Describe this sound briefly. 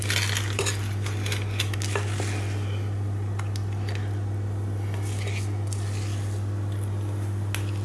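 A spatula scraping thick brownie batter out of a glass mixing bowl, with scattered clicks and taps of the utensil against the glass, over a steady low hum.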